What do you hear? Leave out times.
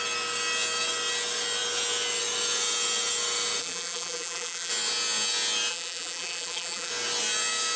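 Festool compact table saw running and cutting through a wooden piece, making an angled cut at 20 degrees. A steady motor whine sits under the continuous hiss of the blade in the wood.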